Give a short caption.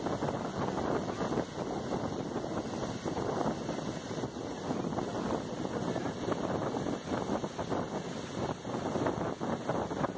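Waterfall pouring onto rock and into its plunge pool: a loud, steady rush of falling water and spray.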